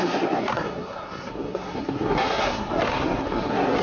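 Snowboards sliding over snow, a steady rushing scrape, with wind buffeting the microphone. A few short sharp clicks come through, about a second in and near three seconds.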